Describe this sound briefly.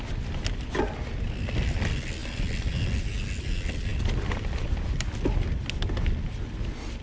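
Mountain bike being ridden on a sandy dirt trail: wind buffeting the camera's microphone as a steady low rumble, with frequent sharp rattles and knocks from the bike going over bumps and a hiss from the tyres on the dirt.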